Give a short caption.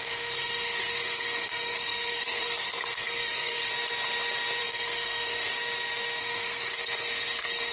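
Kitchen knife cutting cucumbers on the counter: scattered sharp taps of the blade.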